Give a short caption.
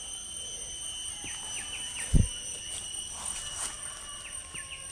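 Night insect chorus: steady high-pitched trilling at several pitches.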